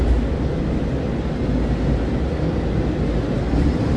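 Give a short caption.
MAN Lion's City Ü city bus's diesel engine and drivetrain running as the bus drives, heard in the passenger cabin as a steady low rumble.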